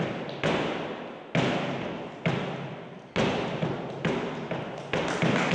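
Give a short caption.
Flamenco footwork.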